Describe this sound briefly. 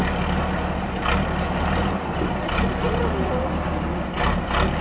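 Six-wheeled trial truck's diesel engine running at low revs as it crawls through rough ground.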